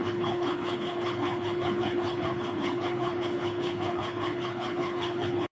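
Steady machine hum with one constant tone and hiss, pulsing faintly about five times a second, cutting off suddenly near the end.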